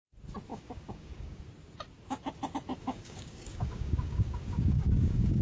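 Chickens clucking: a quick run of short clucks about a third of the way in, then scattered single clucks. A louder low rumbling noise comes in during the second half.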